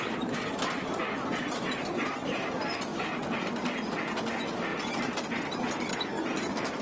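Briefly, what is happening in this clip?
Children's miniature train ride running around its small circular track.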